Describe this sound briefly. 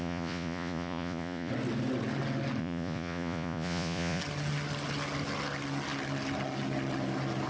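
Supermarine Spitfire V12 piston engines and propellers running, a loud, steady drone with a deep hum underneath.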